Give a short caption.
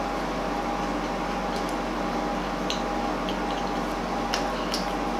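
A steady hum with a faint whine runs throughout, and a few soft, short clicks and wet mouth sounds come from a person chewing pancake.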